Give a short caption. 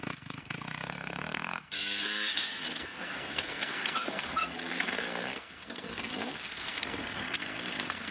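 Enduro dirt-bike engines revving and accelerating over rough trail, their pitch rising and falling with the throttle as one bike after another passes.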